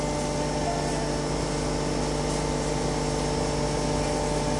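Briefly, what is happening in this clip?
Stainless steel pulverizer (hammer mill with a built-in blower fan) running at full speed: a loud, steady hum with several held tones over a rumble and a rush of air. It does not vary as powder is blown through to the collecting bag.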